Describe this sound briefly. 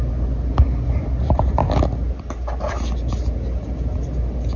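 Small plastic clicks and rubbing as a Sony Walkman's external AA battery case is picked up and handled.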